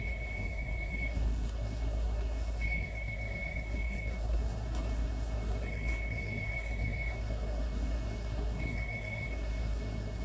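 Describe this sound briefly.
A heavy vehicle engine running steadily.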